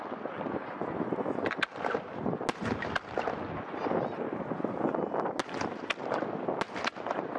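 Professional fireworks display: a string of sharp bangs and cracks from bursting shells, scattered through the middle and later part, over a continuous wash of noise.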